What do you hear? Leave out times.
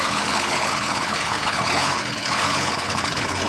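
Car engine idling.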